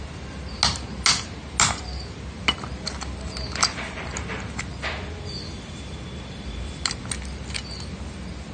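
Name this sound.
clay pieces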